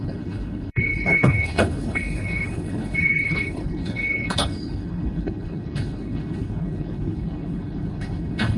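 Interior of a CAF Urbos 100 tram standing at a stop: a steady low hum, with four short beeps of the door warning signal about a second apart and a couple of sharp knocks. A single long steady beep starts near the end.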